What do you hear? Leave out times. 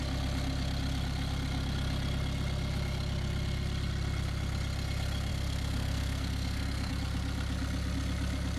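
Bobcat S185 skid steer's diesel engine idling steadily.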